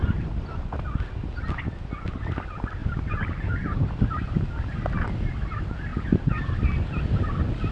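A flock of white domestic poultry calling, many short chattering calls overlapping, starting about a second in.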